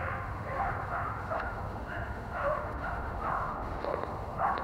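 A pack of beagles baying in the distance, many short repeated calls overlapping, as the hounds run a track. A few sharp clicks about two-thirds of the way through.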